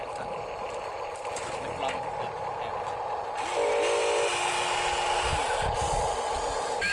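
Huina RC excavator's electric drive motors whining steadily as its tracks crawl over loose dirt, with a louder buzzing tone joining about three and a half seconds in.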